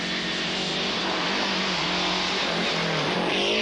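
Lancia Delta rally car's engine running at a steady, unrevved pitch as the car drives along the stage. Its head gasket has gone from overheating. A rush of noise swells near the end.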